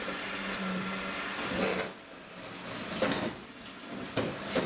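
Electric hot-cutting tool humming and hissing as it cuts into the foam of an insulated concrete form wall. About two seconds in the hum drops away, and quieter scraping with a few short knocks follows.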